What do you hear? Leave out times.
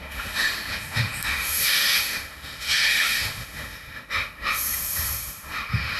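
Freight cars rolling away along the track: steel wheels and running gear creaking and clanking.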